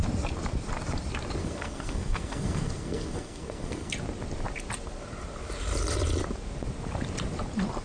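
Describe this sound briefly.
Close-up eating sounds of udon noodles: wet chewing with small mouth clicks throughout. Three noisy slurps stand out.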